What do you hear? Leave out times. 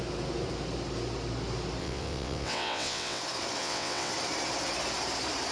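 1998 Cummins C8.3 inline-six turbo diesel running steadily on a test run.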